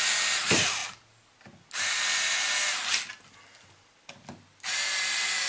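Cordless electric screwdriver driving small screws into a plastic base plate, in three runs of about a second each with short pauses between.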